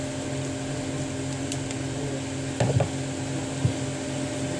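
A steady electrical hum throughout, with two small sharp clicks about three seconds in and a fainter tap just before four seconds, as the smartphone's glass and frame are handled.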